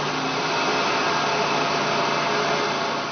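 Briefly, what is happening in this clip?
A drilling machine running steadily as its bit cuts into a metal block held in a vise.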